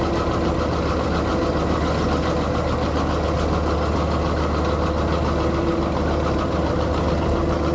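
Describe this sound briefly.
Skid steer engine running steadily while powering a hydraulic sickle bar mower.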